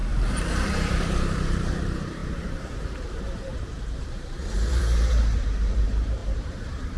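Road traffic: motor vehicles passing close by, one swelling about half a second in and another about four and a half seconds in, with engine rumble and tyre hiss.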